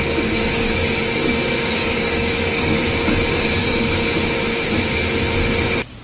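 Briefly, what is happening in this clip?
Dremel DigiLab 3D45 3D printer running mid-print: a steady whir of fans and motors with a constant high whine.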